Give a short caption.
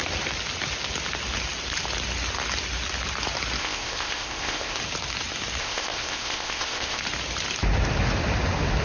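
Steady rain falling, with scattered sharp drop hits among the hiss.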